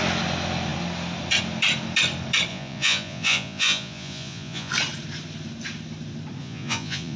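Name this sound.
road traffic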